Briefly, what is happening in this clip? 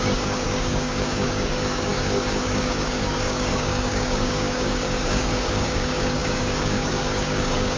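Steady hiss with a constant hum.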